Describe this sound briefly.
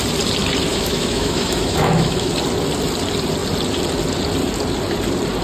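Egg pakoras deep-frying in a wide pan of hot oil, the oil bubbling with a steady sizzle.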